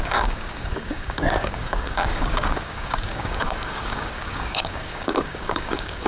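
Mountain bike rolling slowly over a rough, rutted track, rattling with scattered sharp clicks and knocks, roughly one or two a second.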